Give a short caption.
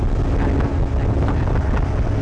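Loud wind buffeting the microphone of a motorboat moving at speed across the lake, over the steady running of the boat's motor.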